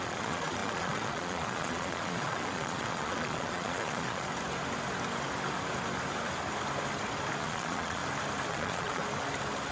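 A mountain creek rushing steadily over rocks and small cascades.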